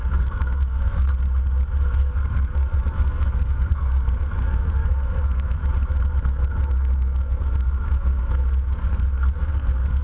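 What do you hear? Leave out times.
A motorcycle engine runs steadily at cruising speed, with a heavy, even low rumble and no revving or change in pitch.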